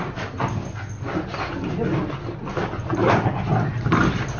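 Several dogs scuffling in a rough play-fight, making dog vocal sounds as they tussle.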